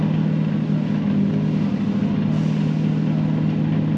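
TCR touring race car engine running steadily at a constant speed, holding one even pitch.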